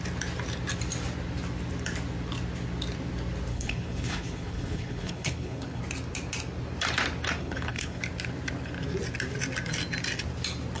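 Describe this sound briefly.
Hamaguri clams being shucked with a knife: scattered clicks and clinks of steel blade on shell and of shells knocking against a metal tray, over a steady low hum.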